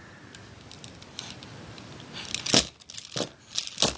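A baby banging and rattling hard plastic toys, making about four sharp clacks in the second half after a faint rustle.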